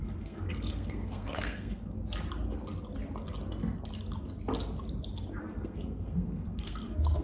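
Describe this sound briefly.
Close-up eating sounds: wet chewing and lip-smacking as a person eats chicken with his hands, with irregular sharp clicks and smacks as the meat is torn apart.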